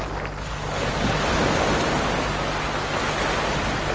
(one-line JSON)
{"title": "Honeymoon Bay, Yilan - the waves", "date": "2014-07-29 16:11:00", "description": "Sound of the waves, Very hot weather, In the beach\nZoom H6+ Rode NT4", "latitude": "24.93", "longitude": "121.89", "altitude": "3", "timezone": "Asia/Taipei"}